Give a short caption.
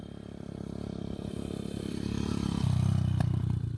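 Dirt bike engine running and revving as the bike rides toward and past.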